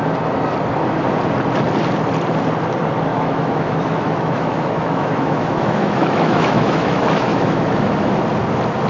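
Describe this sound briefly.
Wind and rushing, splashing sea water with a boat engine droning steadily underneath.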